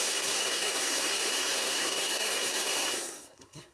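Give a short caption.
Pressure washer running steadily, a whine over a hiss of spray.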